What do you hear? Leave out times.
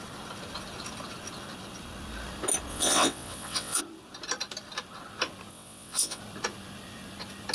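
Small brass pipe fittings clicking and clinking against a metal block as they are screwed on by hand.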